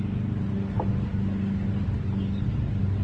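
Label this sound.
engine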